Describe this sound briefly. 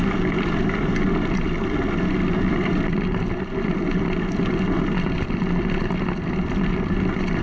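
Mountain bike rolling along a dirt and gravel towpath, heard through a GoPro: steady tyre and trail noise with wind on the microphone, and frequent small rattles and clicks.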